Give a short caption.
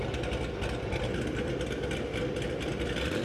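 Cammed 5th-generation Chevrolet Camaro SS's LS3 6.2-litre V8, fitted with a BTR Stage 3 camshaft, idling through its quad exhaust tips.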